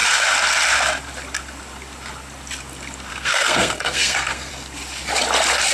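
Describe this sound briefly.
A shovel digging into gravel under shallow creek water, with water splashing as each load is dug.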